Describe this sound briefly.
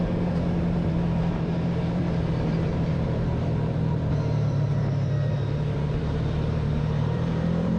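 Kawasaki Teryx4 side-by-side's V-twin engine running under load on a dirt trail, heard from the driver's seat.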